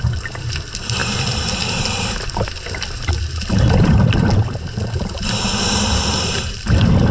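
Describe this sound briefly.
Scuba diver breathing through a regulator, heard underwater.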